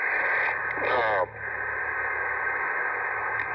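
Two-metre single-sideband radio hiss from a Yaesu FT-857D's speaker, a steady band-limited rush as the distant net control station pauses between words. A brief hesitant voice comes through the hiss about half a second in.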